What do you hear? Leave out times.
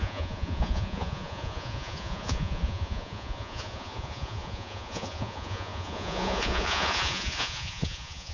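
Car tyre rolling over a row of long water-filled balloons on concrete, with a low rumble.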